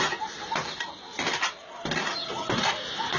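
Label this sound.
hoe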